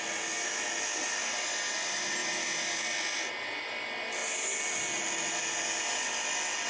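Angle grinder cutting metal: a continuous, steady grinding hiss with the motor's whine underneath.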